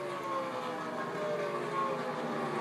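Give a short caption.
Race truck V8 engine heard through a television speaker.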